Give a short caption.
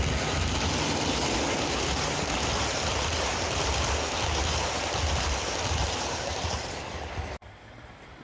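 Large-scale garden model train of passenger coaches running past on outdoor track.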